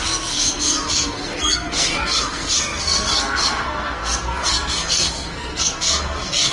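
A flock of birds squawking and chattering, many short calls overlapping at once.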